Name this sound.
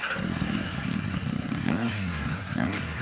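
motorcycle exhaust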